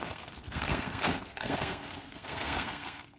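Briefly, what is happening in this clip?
Paper and plastic packaging crinkling and rustling as it is handled, with irregular sharp crackles.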